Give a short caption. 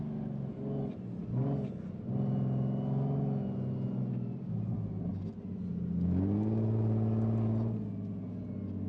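Toyota Land Cruiser engine revving hard while driving over desert sand, heard from inside the cabin.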